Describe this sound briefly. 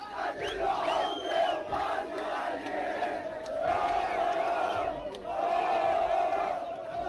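Crowd of young men chanting and shouting together in unison, football supporters celebrating a title win.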